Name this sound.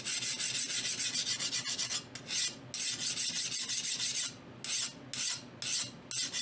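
file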